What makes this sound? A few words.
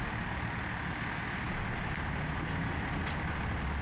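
air compressor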